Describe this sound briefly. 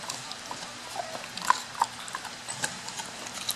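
Dog gnawing and chewing a rawhide treat: a string of irregular short crunches and clicks from teeth working the hide.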